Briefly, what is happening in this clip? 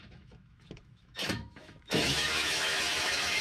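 Metal heat shielding and hand tools on a UTV's underside being worked loose: irregular clanks, rattles and scrapes.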